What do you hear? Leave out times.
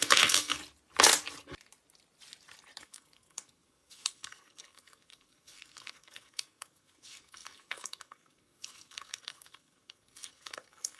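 Thick slime being poked, pressed and stretched by hand.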